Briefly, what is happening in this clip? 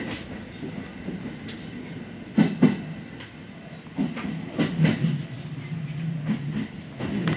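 A Kintetsu express train pulls out from the next track: its wheels clack over the rail joints over a low rumble.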